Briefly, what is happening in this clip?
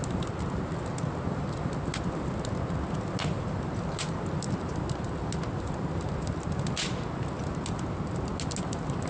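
Campfire of thin wooden sticks and slats crackling, with irregular sharp pops and snaps over a faint steady hiss of the flames.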